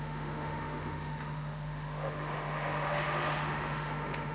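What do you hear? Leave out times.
A steady electrical hum with several steady low tones, from the repair bench's equipment.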